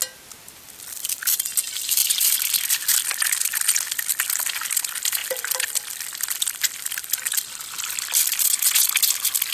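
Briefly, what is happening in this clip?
Eggs cracked on the rim of a cast iron frying pan with a ringing tap, one after another, and dropped into hot fat that sizzles and crackles loudly.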